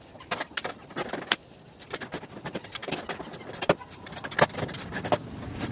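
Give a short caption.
Irregular clicks, taps and small rattles of metal tools and fasteners against a scooter's plastic body panels as the side panels are unfastened.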